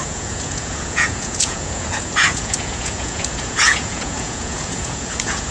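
A dog giving several short, sharp barks, the loudest two about two and three and a half seconds in.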